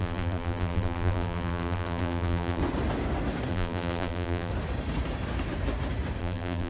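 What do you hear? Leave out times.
Freight cars of a passing train rolling by: the steel wheels make a steady rumble on the rails, with clicking as they cross rail joints.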